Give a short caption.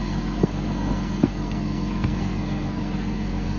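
A machine running steadily with an even low hum.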